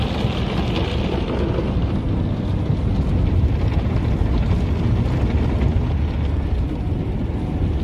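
Automatic car wash machinery and water spray heard from inside the car's cabin: a loud, steady noise with a low rumble underneath, and a hiss of spray on the glass that eases about one and a half seconds in.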